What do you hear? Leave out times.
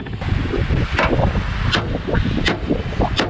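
A Cold Steel SR1 tanto-point folding knife stabbed again and again through a car's sheet-metal hood.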